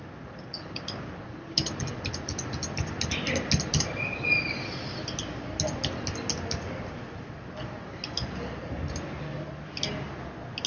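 Computer keyboard typing and mouse clicks, faint: a quick run of key taps about one and a half seconds in, then scattered single clicks.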